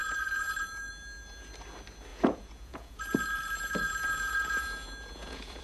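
A telephone ringing in repeated rings with pauses between: one ring cuts off about half a second in, and the next rings from about three to four and a half seconds in. A single sharp knock sounds between the two rings.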